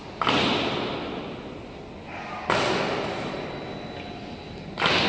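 Honor guard drill: three sharp strikes on a hard floor about two and a half seconds apart, each echoing on through a large hall.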